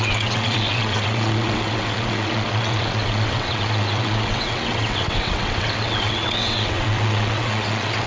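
Birds chirping now and then over a steady low hum.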